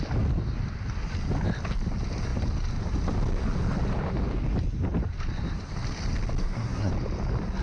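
Heavy wind buffeting on an action camera's microphone as a mountain bike rolls fast down a stony dirt trail, with tyre noise and frequent small knocks and rattles from the bike over loose stones.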